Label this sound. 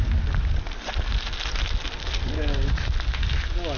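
bicycle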